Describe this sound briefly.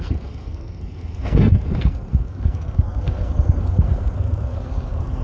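A 2019 Ford Flex's V6 engine idling steadily, judged a good motor.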